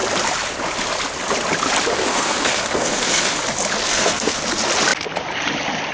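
Water splashing and sloshing as people wade through a shallow river, their legs and trekking poles churning the water in irregular strokes.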